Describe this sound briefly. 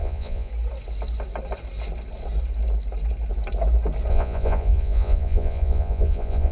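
Boat trolley rolling and rattling up a slipway as a mobility scooter tows the trimaran.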